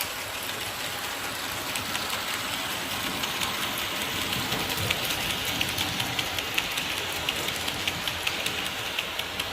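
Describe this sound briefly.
Märklin HO model train running past on its track: a steady rolling whirr of wheels and motor with regular clicks over the rail joints, getting louder as the train comes close.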